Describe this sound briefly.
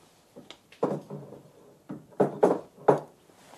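Short hollow knocks from the old Karger lathe's chuck and a steel bar levered in its jaw.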